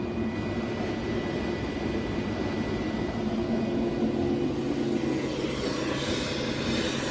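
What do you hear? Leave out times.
Atlas Copco GX4 rotary screw air compressor running with a steady hum.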